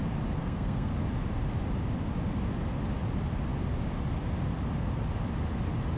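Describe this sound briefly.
Class 6 white-water rapids of the Upper Niagara River rushing in a loud, steady wash of water noise, deepest in the low end.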